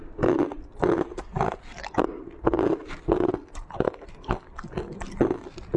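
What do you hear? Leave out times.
Chunks of ice being bitten and chewed: a rapid, irregular run of sharp crunches and cracks.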